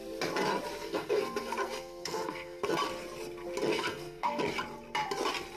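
Steel ladle stirring and scraping chickpeas and peas around an aluminium pressure cooker, in repeated strokes two or three a second, with more chickpeas tipped in partway through.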